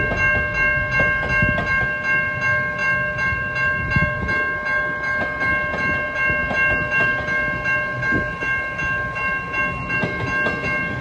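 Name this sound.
crossing bell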